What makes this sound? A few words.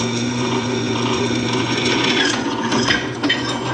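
drill press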